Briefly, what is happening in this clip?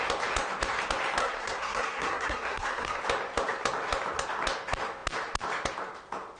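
Audience applause, many hands clapping together with a few louder single claps standing out.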